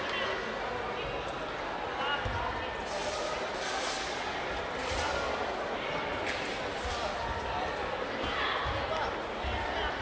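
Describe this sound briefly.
Taekwondo bout in an echoing sports hall: scattered shouts and chatter from coaches and spectators.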